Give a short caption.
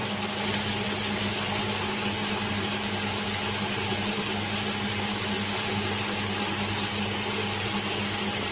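Steady machine hum over a constant hiss.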